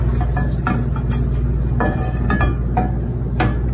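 Olive oil heating in a nonstick frying pan on a lit gas burner: scattered faint ticks and crackles over a steady low hum. One knock comes at the very start.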